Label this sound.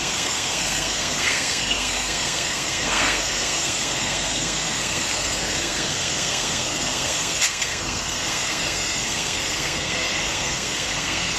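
machine noise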